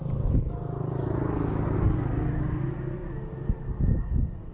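A motor vehicle running past close by: its engine hum and road noise build to a peak about two seconds in, then fade away. Near the end there is a single sharp knock.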